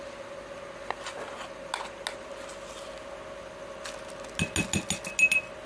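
Metal spoon clinking against a glass and the batter bowl while scooping thick cake batter: a few light taps, then a quick cluster of ringing clinks about four and a half seconds in, over a faint steady hum.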